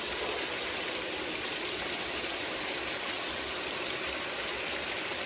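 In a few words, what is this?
stream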